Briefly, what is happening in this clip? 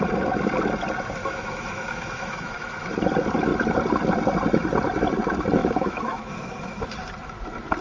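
Scuba regulator breathing underwater.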